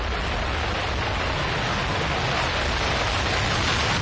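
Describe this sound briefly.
Jet engine noise from a MiG-31 jet fighter.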